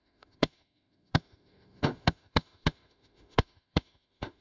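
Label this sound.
fireworks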